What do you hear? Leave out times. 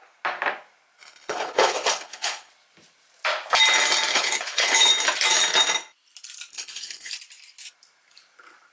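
Ice cubes dropping and clinking into a glass tumbler in several bursts, some with a ringing glassy tone.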